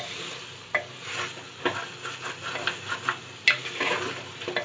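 A spatula stirring and scraping mutton and potatoes through thick masala in a pressure cooker pot, with a soft frying sizzle underneath and irregular knocks of the spatula against the pot. The potatoes are being fried (bhuna) in the masala.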